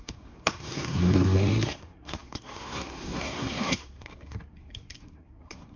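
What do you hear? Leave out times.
A cardboard shipping box being opened by hand: packing tape cut and torn, cardboard flaps scraped open, and tissue paper and plastic wrapping rustling.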